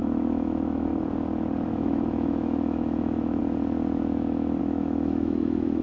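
Motorcycle engine running steadily at cruising speed, heard from the rider's seat: an even hum whose pitch holds nearly level, over a steady rushing noise.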